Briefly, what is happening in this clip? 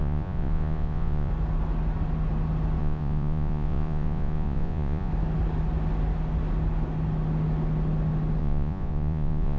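Scania G500 truck's engine droning at steady revs, held in 7th gear on a long steep descent with a 56-tonne load, holding its speed on the engine rather than the foot brakes.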